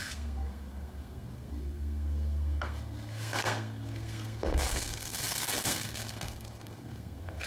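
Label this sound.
lint roller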